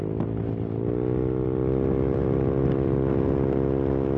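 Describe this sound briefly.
Sport motorcycle ridden at speed, heavy wind rushing over the microphone.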